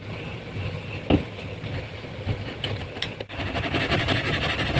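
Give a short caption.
Hobby knife scoring a small piece of white PVC plastic on a cutting mat.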